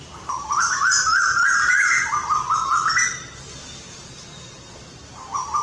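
Male Asian koel calling in a territorial exchange between two males: a loud run of repeated whistled notes climbing in pitch, then dropping and climbing again in a second run. One short note follows near the end.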